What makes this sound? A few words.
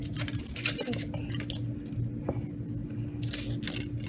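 foil wrapper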